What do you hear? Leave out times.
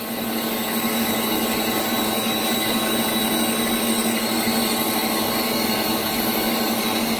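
Nomura NN-16SB6 Swiss-type CNC lathe running a machining cycle.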